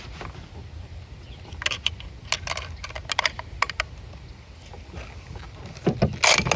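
Metallic clicks and clacks from the action of a .303 Lee Enfield No. 1 Mk III rifle being loaded by hand: a run of sharp clicks, then a louder cluster of clacks from the bolt being worked near the end.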